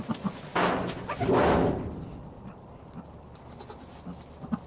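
Nigerian Dwarf goat bleating twice in quick succession about a second in, the second call louder.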